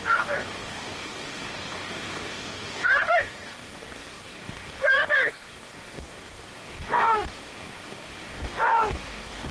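A person's high-pitched cries for help, five short calls about two seconds apart over the hiss of an old film soundtrack: someone in trouble in the swamp.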